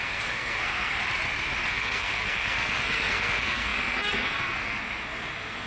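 Vehicle noise, a steady rush with a low rumble that grows to its loudest about halfway and then eases off. There is a small click about four seconds in.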